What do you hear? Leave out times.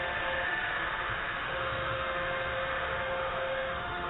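3018 Pro desktop CNC router running a job: the small spindle motor spins with a steady whining hum and the stepper motors add several steady tones that shift pitch a few times as the machine moves the 1 mm end mill down toward the wood.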